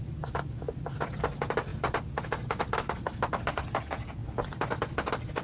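Chalk writing on a blackboard: a quick run of short taps and scratches as each letter is stroked on, with brief pauses between words.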